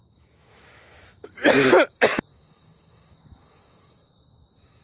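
A man coughs twice about two seconds in, a longer hard cough and then a short one, after a breathy intake.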